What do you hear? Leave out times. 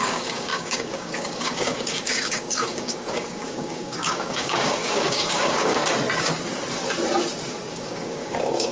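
Children biting and crunching Lay's potato chips, with scattered crisp crunches and quiet chewing.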